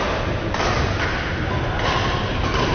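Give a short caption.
Badminton rally: a string of sharp racket hits on the shuttlecock, about seven at uneven spacing, mixed with players' footfalls on the court.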